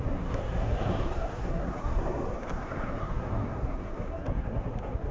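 Motor vehicle on the road: a steady, loud rumble and hiss of engine and road noise.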